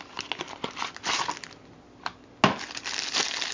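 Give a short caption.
Thin clear plastic bag crinkling as a phone case is unwrapped from it.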